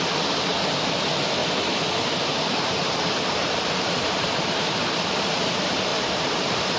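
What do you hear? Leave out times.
A waterfall rushing: a loud, steady wash of falling water that holds the same level without a break.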